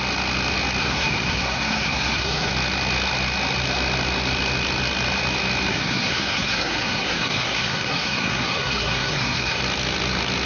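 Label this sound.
power tool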